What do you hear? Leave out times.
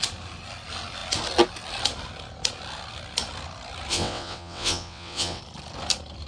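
Two Beyblade Burst spinning tops, one of them Divine Belial, whirring in a plastic stadium.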